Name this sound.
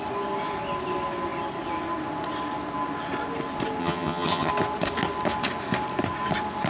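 siren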